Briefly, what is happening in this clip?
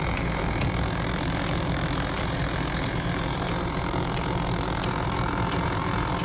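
Do-nothing machine running: an electric motor and gearbox turning steel shafts through roller chains, a link belt and bevel gears, giving a steady mechanical whir and hum.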